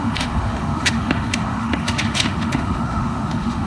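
Outdoor street ambience: a steady low rumble of traffic with scattered light clicks.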